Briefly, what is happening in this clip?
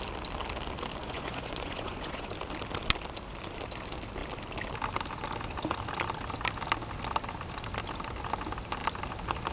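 Water trickling and dripping over wet rocks, with many small splashes over a steady low rumble.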